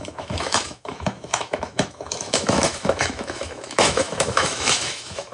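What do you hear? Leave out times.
Cardboard blaster box of trading cards being torn open by hand: crinkling wrap, tearing and scraping cardboard in irregular bursts with many small clicks and a few short pauses.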